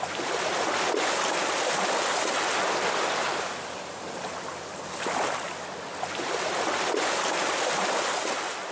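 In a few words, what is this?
sea waves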